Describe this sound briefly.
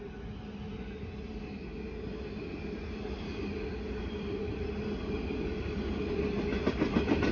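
Grain train hopper wagons rolling past on steel wheels.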